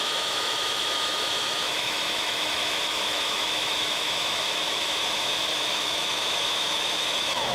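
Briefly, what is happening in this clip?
Handheld hair dryer switched on with a click.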